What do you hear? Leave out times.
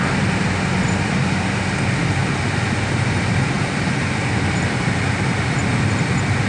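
Steady road and wind noise inside a car driving at highway speed.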